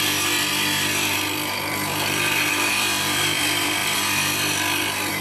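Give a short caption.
Bench grinder with 8-inch CBN wheels running at about 2,800 rpm, a steady motor hum under the hiss of a turning gouge being ground on the wheel in a sharpening jig.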